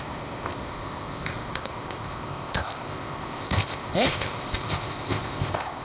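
Several sharp clicks and knocks of a miter saw and a tape measure being handled, with the saw blade lowered by hand against the tape, over a steady low hum; the saw motor is not running.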